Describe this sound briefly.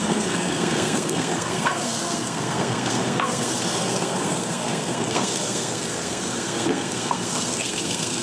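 Food sizzling as it fries in hot oil, a steady hiss with occasional light clicks and knocks of cooking utensils. The sound cuts out for a moment just after it begins.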